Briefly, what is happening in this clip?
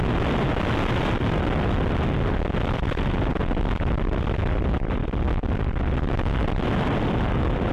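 Yamaha XT660Z Ténéré's single-cylinder engine running at a steady pace on a dirt track, mixed with heavy wind buffeting on the microphone. Loud and steady, with no distinct events.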